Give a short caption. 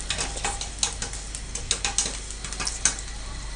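Popcorn kernels sizzling and crackling in hot oil in a lidded pan, with many irregular sharp ticks as the kernels start to pop. A steady low hum runs underneath.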